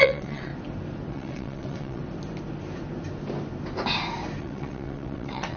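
Two women laughing in a few short bursts at the start, then a low steady hum with a brief soft crackle about three and a half seconds in as a cooked king crab leg's shell is pulled apart to draw the meat out.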